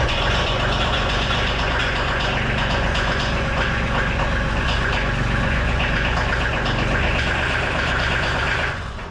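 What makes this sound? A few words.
tractor engine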